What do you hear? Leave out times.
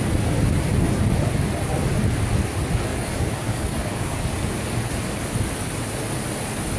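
Torrential rain pouring steadily.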